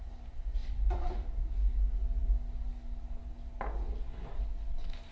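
A low rumble, with a few knocks and light clatter as small items are set down on a wooden workbench; the sharpest knock comes about three and a half seconds in.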